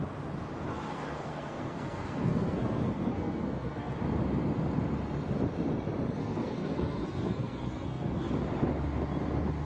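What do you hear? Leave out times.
Isuzu heavy truck's diesel engine running as it drives through, with tyre and road noise.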